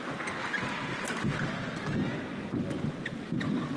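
Badminton rally on an indoor court: a series of sharp racket strikes on the shuttlecock and heavier thuds of players' footwork and lunges, over a steady murmur of the arena crowd.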